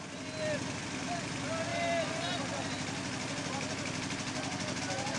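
An engine running steadily with a fast low pulsing, under the scattered chatter of a crowd of people.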